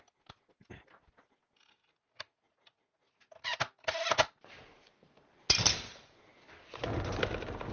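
Cordless drill driving a screw into the plywood stand in short bursts about halfway through, after a few light clicks of handling. Louder handling noise follows in the last couple of seconds.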